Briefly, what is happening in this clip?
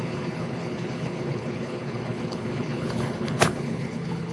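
Steady machine-like hum holding several fixed tones.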